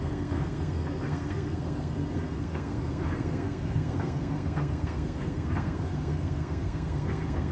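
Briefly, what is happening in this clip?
Hotpoint Active Care heat pump tumble dryer running: a steady low hum from the drum motor and heat pump, with scattered light knocks of clothes tumbling in the drum.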